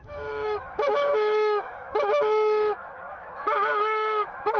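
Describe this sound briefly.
Goose honking.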